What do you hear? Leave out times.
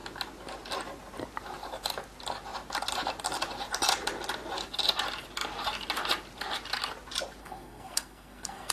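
Irregular small clicks and taps of a Sky-Watcher Star Adventurer mount and its equatorial wedge being twisted by hand onto a tripod's 3/8-inch screw thread.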